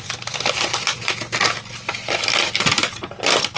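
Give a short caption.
Packaging rustling and crinkling under the hands, with an irregular string of small clicks and taps as a box of parts is searched.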